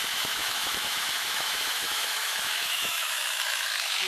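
Corded electric jigsaw cutting through a pine board: a loud, steady buzz of the motor with the blade rattling through the wood.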